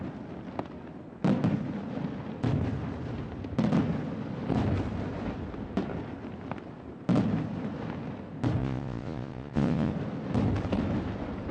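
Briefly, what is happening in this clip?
Aerial firework shells bursting in quick succession.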